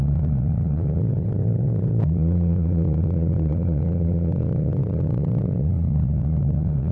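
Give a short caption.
Parallel-twin motorcycle engine under way, its pitch climbing under throttle and dropping back at gear changes or roll-offs several times. The sound is close-up and without wind noise.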